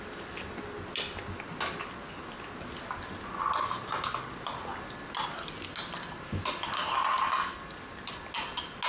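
Plastic spoons scraping and clinking against small glass jars of porridge, with scattered light clicks and two short scraping bursts. Two sharper knocks come near the end.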